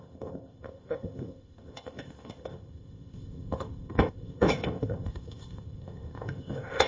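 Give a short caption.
Clinks and knocks of a stainless pot against glass jars.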